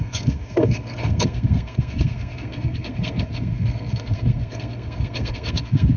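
Cotton swab scrubbing the dirty window of an opto sensor on a pinball circuit board: faint, irregular scratching with small ticks and handling knocks, a sharper tick about a second in.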